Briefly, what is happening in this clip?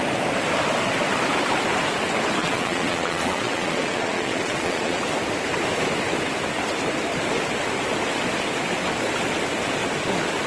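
Rain-swollen, muddy stream in flood rushing and churning over rocks and banks, a steady rush of water.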